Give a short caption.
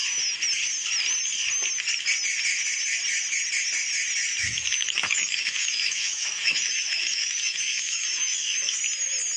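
Dense chorus of edible-nest swiftlets: many overlapping high twittering chirps over a fast, continuous clicking.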